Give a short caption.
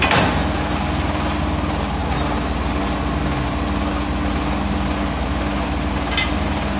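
Truck-tyre changer machine (Guernet Tyrebox) running with a steady hum while a truck tyre is worked on its rim.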